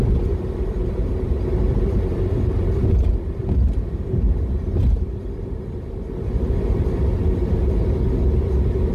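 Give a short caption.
Car driving on the road.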